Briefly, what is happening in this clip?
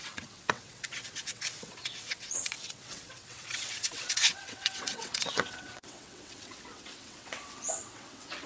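Kitchen knife chopping long beans and cucumber on a wooden cutting board.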